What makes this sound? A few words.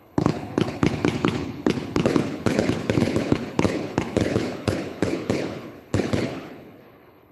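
fireworks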